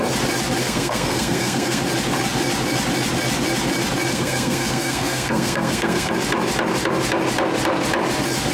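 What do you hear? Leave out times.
Hammer blows on a hot steel tong blank in a vise-held forging tool.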